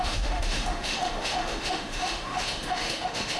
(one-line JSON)
{"title": "Boudhha, Kathmandu, Nepal - Metal-workers beating rhythmically with their hammers", "date": "2014-04-03 08:20:00", "description": "Recorded in the late morning on a sunny terrace, overlooking a street filled with metal-workers. They create intricate rhythmic patterns together.", "latitude": "27.72", "longitude": "85.36", "altitude": "1340", "timezone": "Asia/Kathmandu"}